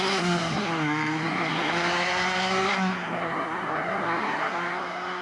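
Turbocharged Peugeot 205 GTI 16V accelerating hard away, engine note climbing in pitch through the gears with upshifts about a second and three seconds in, fading with distance. A short hiss at the very start.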